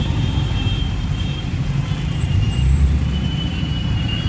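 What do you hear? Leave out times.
Road traffic at night.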